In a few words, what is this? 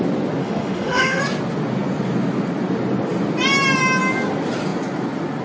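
cat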